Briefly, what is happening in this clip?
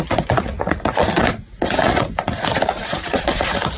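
Paper handled close to the microphone: sheets and a paper bag rustling and crinkling, with many quick clicks and taps from rolled-paper cone fingernails knocking against the paper.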